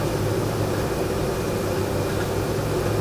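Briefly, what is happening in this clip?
Air-conditioner fan running with a steady low hum, and a faint, steady high trill of insects above it.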